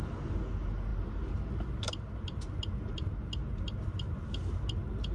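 Car cabin noise while driving: a steady low engine and road rumble. From a little under halfway in, a light regular ticking joins it, about three ticks a second.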